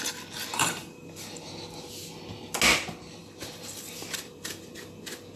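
Small kitchen handling sounds: one sharp click about three seconds in, with faint ticks and rustling around it as dried parsley is shaken from a plastic jar into a bowl of wet seasoning.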